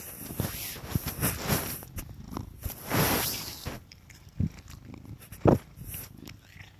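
A cat purring close to the microphone, with rustling for the first few seconds and then a few sharp knocks.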